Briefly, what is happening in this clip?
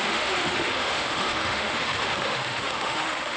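Hornby OO-gauge model train, the Duke of Gloucester steam locomotive hauling six maroon coaches, running past on model railway track.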